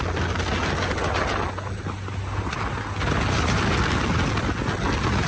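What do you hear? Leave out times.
Open dune buggy driving fast over sand.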